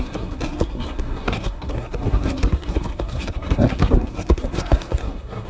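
Wind rumbling on a bicycle-mounted camera's microphone, with irregular clicks and knocks of the bike rattling over the road, loudest in a cluster a little past three and a half seconds in.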